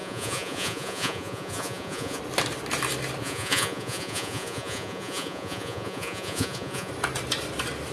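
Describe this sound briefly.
Origami paper being folded and creased by hand: faint scattered rustles and crisp crinkles.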